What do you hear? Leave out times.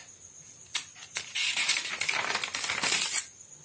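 A notebook's paper page being turned by hand.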